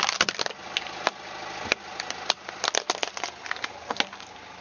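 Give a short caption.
Car tyre rolling slowly over gritty concrete and crushing small plastic toys: sharp cracks and crunches as the plastic breaks, over the car's idling engine. This comes in three separate runs, each a stretch of steady gritty rolling noise with a cluster of cracks.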